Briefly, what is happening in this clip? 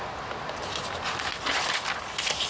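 Sheets of paper being handled and turned over.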